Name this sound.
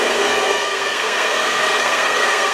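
bandsaw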